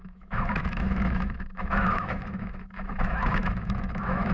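Radio-controlled off-road truck driving through water, heard from a camera mounted on its body: a steady drive hum under splashing and water spattering against the body, with scattered knocks. The sound drops out briefly about half a second in.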